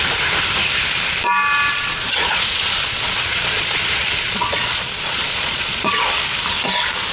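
Ground pork and chopped mushrooms sizzling in a hot metal wok as a metal spoon stirs them. The spoon clinks against the wok several times, each clink ringing briefly; the loudest comes nearly one and a half seconds in.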